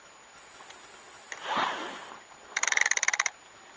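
Small reel of an ice-fishing rod clicking rapidly for under a second, about twenty clicks a second, as line is wound or let out. A few more clicks follow near the end, with a soft whoosh about a second before the first run.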